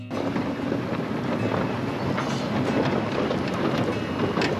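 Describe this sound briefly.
Golf cart driving over rough ground, its body rattling and clattering over a steady rushing noise.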